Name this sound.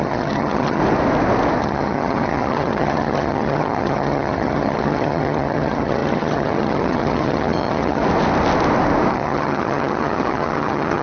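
RC plane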